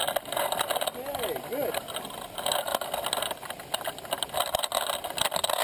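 A person's voice briefly, in a short rising-and-falling tone about a second in, over a steady rumble of outdoor background noise.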